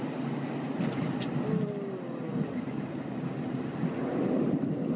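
Steady rumble of an airliner's engines and airflow heard from the cockpit during the landing flare and touchdown. A few sharp clicks come about a second in, a short falling tone follows, and the rumble grows a little louder near the end.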